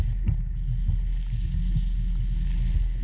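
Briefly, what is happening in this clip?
Wind buffeting a camera microphone during a parasail flight: a loud, steady low rumble broken by many sharp gusts and knocks.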